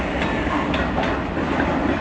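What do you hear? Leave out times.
A freight train of bogie hopper wagons rolling past close by, wheels clattering over the rail joints with a steady high-pitched wheel squeal.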